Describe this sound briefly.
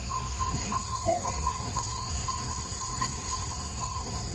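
Insects in forest droning steadily in two high-pitched bands.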